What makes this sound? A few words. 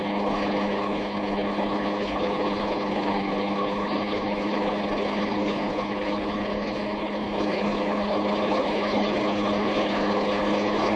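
drone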